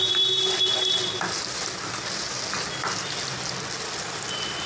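A spatula stirring and scraping thick chicken and capsicum masala around a kadai over a low sizzle, with two sharp knocks of the spatula against the pan.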